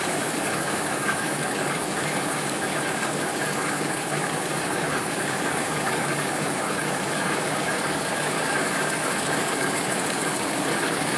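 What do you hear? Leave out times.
Two-line automatic N/Z-fold hand towel paper machine running steadily, its rollers and folding gear making a dense, even mechanical noise.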